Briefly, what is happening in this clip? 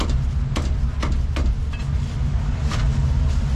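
A heavy cleaver chopping roast meat on a thick wooden chopping block, in sharp, irregular knocks. They sit over a steady low rumble.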